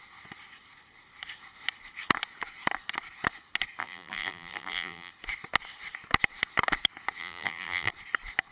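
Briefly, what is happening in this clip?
Handling noise from an action camera strapped to a walking dog: the camera housing and harness rub and click irregularly with each movement.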